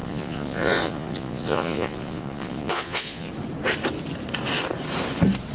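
Close-up eating sounds: a series of short wet slurps, sucks and smacks as meat from a spicy sheep's head is bitten and sucked off gloved fingers.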